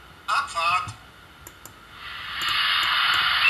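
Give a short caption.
Steam-locomotive sounds of a BR 91 sound project played by a LokSound 5 micro decoder through the model loco's small speaker.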